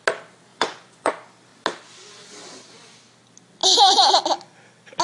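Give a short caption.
A toddler's belly laughs.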